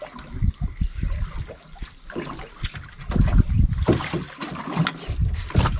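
Wind buffeting the microphone and water lapping against a small boat's hull, in uneven gusts, with a few sharp clicks over a couple of seconds past the middle.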